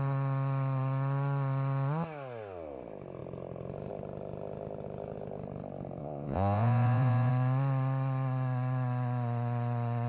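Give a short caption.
MTM 62 SX two-stroke chainsaw cutting through a log at full throttle, steady under load.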